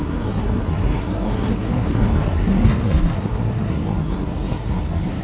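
Car interior noise while driving: a steady low engine and road rumble, with a few faint clicks from about two and a half seconds in.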